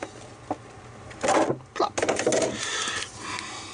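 Stiff clear plastic blister packaging crinkling and clicking as it is pressed and handled by hand, with a sharp click about two seconds in.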